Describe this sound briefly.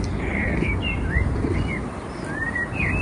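Small birds chirping and twittering: many short, quick chirps scattered throughout, over a steady low background rumble.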